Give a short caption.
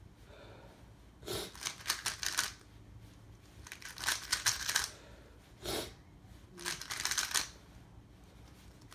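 Plastic 3x3 speedcube being turned fast by hand.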